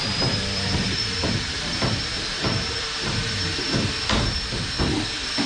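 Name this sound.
power tool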